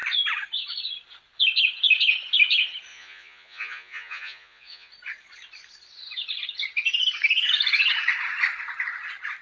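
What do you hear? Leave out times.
Birds chirping and singing in quick trills and runs of notes, with short pauses between phrases.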